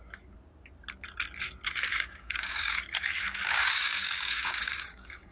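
Plastic toy motorbike's wheel gearing ratcheting as it is handled: scattered clicks at first, then a fast, dense clicking rattle for about two and a half seconds as the wheels are spun.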